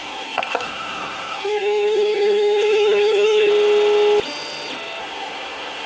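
Stepper motors of a Creality CR-10S printer moving the printhead to the next bed-levelling point. A couple of clicks come about half a second in, then a brief higher whine, then a louder whine held at one pitch for nearly three seconds that stops abruptly.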